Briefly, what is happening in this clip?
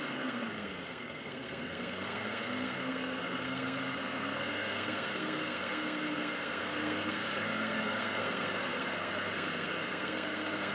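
A Polaris Sportsman 570 ATV's single-cylinder engine runs under way, mixed with rushing ride noise.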